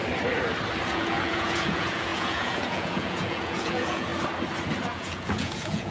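Mercedes-Benz Citaro C2 K city bus idling at a stop with its doors open, a steady engine drone while passengers board, with a sharp knock near the end.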